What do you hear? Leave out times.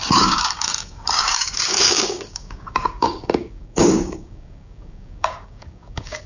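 Small plastic makeup cases being opened and handled over a bowl of glossy slime. Irregular bursts of sticky crackling and sharp plastic clicks come with pauses between them.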